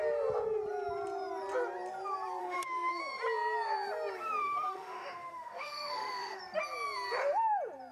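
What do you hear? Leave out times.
A chorus of Siberian huskies howling together, many voices overlapping and gliding up and down, with one long low howl held beneath the rest.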